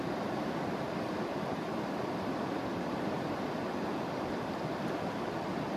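Fast-flowing mountain river rushing steadily.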